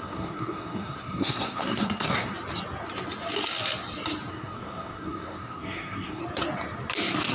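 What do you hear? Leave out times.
Scattered light clicks and taps with a few short rustling scrapes, from handling ingredients around a stainless steel bowl as salt is sprinkled over raw prawns. A faint steady hum runs underneath.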